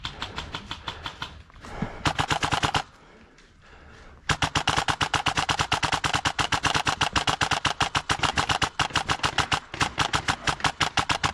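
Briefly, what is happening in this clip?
Airsoft electric gun (AEG) firing on full auto, a rapid even rattle of shots.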